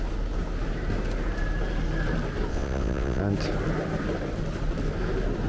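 Ambience of a large, quiet airport terminal hall: a steady low hum and general murmur, with faint footsteps and a short burst of a passer-by's voice about halfway through.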